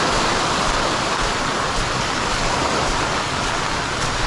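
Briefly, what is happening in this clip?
Heavy rain falling as a steady hiss.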